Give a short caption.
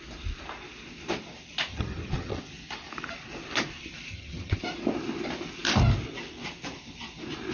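Small dog tugging and shaking a long fabric toy snagged on a wooden stool: scattered soft knocks and rustling.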